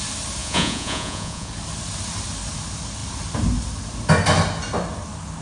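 Food sizzling in a hot pan in a kitchen: a steady hiss starts at once, with four sharp knocks and clatters over it, the loudest a little before four seconds in.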